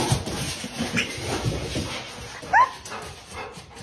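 Golden retriever whimpering: a low bark right at the start, a faint rising whine about a second in, then a short, high yelp near three seconds in.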